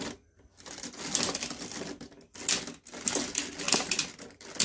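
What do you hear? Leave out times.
Plastic parts of a DX Tensou Sentai Goseiger combining robot toy clicking and rattling as its wings and arms are moved by hand, in several bursts of rapid clicks with short pauses between.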